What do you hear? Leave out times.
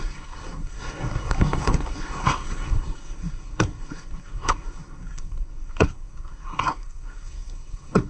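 Wood being chopped.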